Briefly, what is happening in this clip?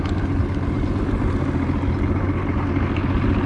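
60 hp OMC VRO two-stroke outboard motor idling steadily.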